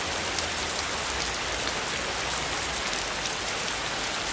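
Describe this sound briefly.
Steady hiss, strongest in the highs, with faint scattered ticks throughout, in the manner of rain on a surface.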